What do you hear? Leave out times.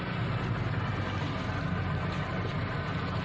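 Motorboat engine running steadily: a constant low drone under an even rushing noise.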